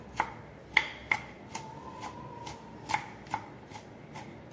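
Kitchen knife chopping diced onion on a wooden chopping board: sharp, irregular taps of the blade striking the board, about two a second.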